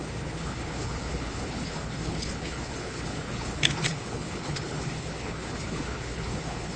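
A few faint, light clicks of small bolts and washers being handled over a steady low hiss.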